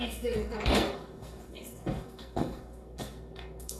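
A refrigerator being shut, with one loud thump about a second in, followed by a few lighter knocks and handling sounds.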